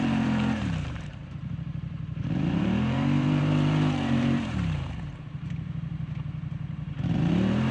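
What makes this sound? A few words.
ATV engine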